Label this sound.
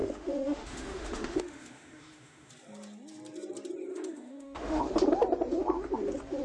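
pigeon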